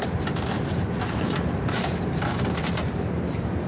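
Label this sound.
handling noise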